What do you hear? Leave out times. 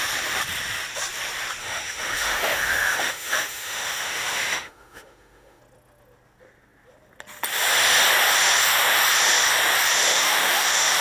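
Pressure washer jet spraying water onto patio slabs, a loud hiss.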